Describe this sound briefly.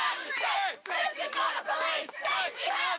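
A crowd of protesters shouting slogans together, many voices overlapping.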